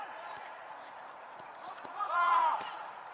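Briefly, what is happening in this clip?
A football being kicked and bouncing on an artificial-turf pitch.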